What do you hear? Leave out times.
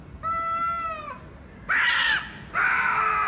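Domestic cats yowling at each other in a standoff: four long, wavering calls.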